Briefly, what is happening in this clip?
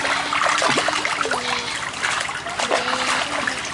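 Water trickling and lots of small, irregular splashes from a net crowded with live fish thrashing in shallow water as they are scooped out by hand. Faint voices in the background.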